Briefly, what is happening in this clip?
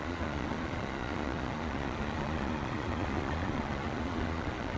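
EF65 electric locomotive and its container freight train.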